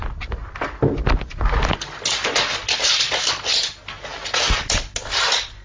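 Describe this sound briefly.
Cardboard box scraping, rustling and bumping on a wooden floor as a cat paws at it and shoves it around.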